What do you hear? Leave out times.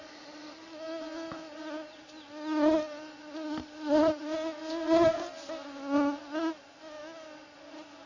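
A flying insect buzzing, a steady whine that wavers slightly in pitch.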